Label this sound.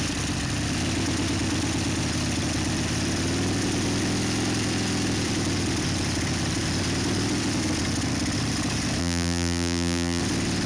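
motorcycle engine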